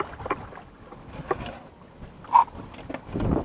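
Small fishing boat on calm water: scattered light knocks and splashy water sounds around the hull, with a short louder rush of noise near the end.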